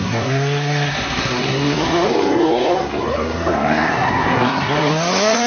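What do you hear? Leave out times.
Performance cars pulling away one after another in separate clips. A Mercedes G-Class's engine runs low as it turns out. A Honda Civic Type R follows, its engine pitch climbing again and again as it accelerates through the gears.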